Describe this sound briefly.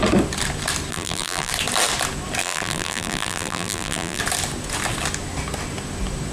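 Crinkling of a trading-card pack wrapper as it is cut open with scissors and the cards are pulled out.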